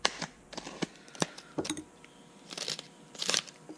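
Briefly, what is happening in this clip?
Hands working with small carburetor parts and a paper-and-plastic gasket packet: scattered light clicks, scrapes and crinkles.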